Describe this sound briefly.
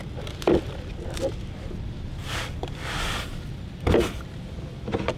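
Plastic toy dump truck handled in soil: scattered clicks and knocks of its plastic dump bed.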